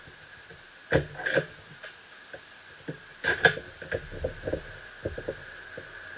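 Handling noise from a scoped bolt-action .30-06 rifle on a bipod being picked up and shouldered at a wooden bench: a run of clicks and knocks, loudest in two clusters about one and three seconds in, then lighter taps as it settles into aim. No shot is fired.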